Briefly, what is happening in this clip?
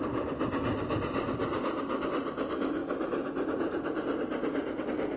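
LMS Princess Royal class 4-6-2 steam locomotive 6201 Princess Elizabeth working hard as it pulls a heavy train away from a standstill. Its rapid exhaust beats run together into a continuous pulsing and grow steadily louder.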